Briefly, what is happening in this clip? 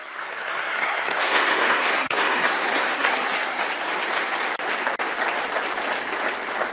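Large audience applauding.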